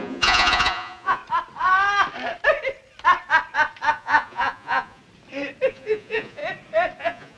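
A loud orchestral passage breaks off just after the start. Then a person laughs in quick repeated bursts that rise and fall in pitch.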